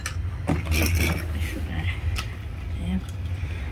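Beyblade spinning top running in a plastic stadium: a faint steady whir with a few light clicks.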